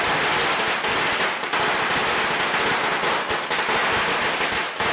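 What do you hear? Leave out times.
A very long string of Chinese firecrackers going off in a continuous, rapid crackle of bangs, with no break in the firing.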